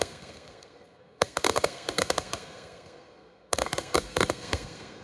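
Fireworks shells bursting: two volleys of rapid, crackling sharp cracks, the first about a second in and the second near three and a half seconds in. Each volley dies away into a fading echo.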